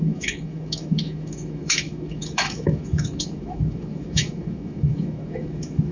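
Inside a jet airliner's cabin as it rolls along the runway after landing: a steady low drone, with scattered sharp clicks and rattles, the loudest about one and a half seconds in.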